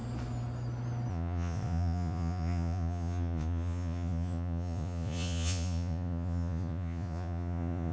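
Steady low background hum of room tone, with a few faint short clicks from handling about three and five seconds in.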